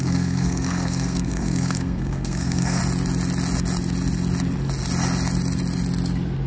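Electric arc welding on steel rebar: a steady crackling sizzle from the arc that cuts out briefly three times, over a steady low machine hum.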